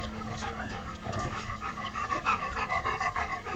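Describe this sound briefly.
A dog panting faintly and rhythmically.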